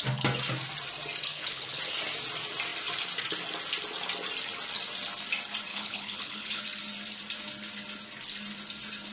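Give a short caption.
Tap water running into a steel pot in a stainless steel sink and splashing over it while it is scrubbed by hand, with scattered small knocks and clinks.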